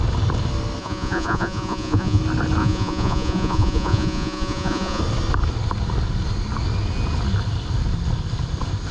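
Yamaha VX Cruiser personal watercraft running at speed, its engine droning steadily over the rush of spray and water against the hull. The engine's steady tone drops away about halfway through as the hull keeps rumbling over the chop.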